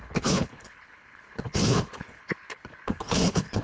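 Handling noises: four short scraping, rustling bursts about a second and a half apart, over a faint steady hiss.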